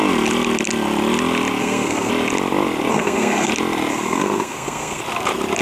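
Dirt bike engine running: the revs fall right at the start, then hold unevenly for a few seconds before dropping away about four and a half seconds in, with a few light knocks.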